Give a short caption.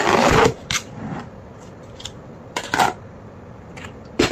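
Kitchen handling noises: irregular rustling and crinkling with light clicks and knocks.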